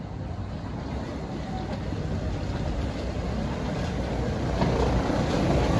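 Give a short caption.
Train of the Bavarian Zugspitze rack railway running.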